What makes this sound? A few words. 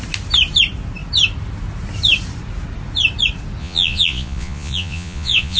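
chick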